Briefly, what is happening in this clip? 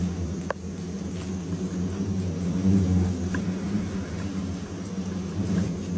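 Swarm of hornets buzzing in a dense, steady drone, stirred up as their large paper nest is torn open. A few faint ticks sound over the drone.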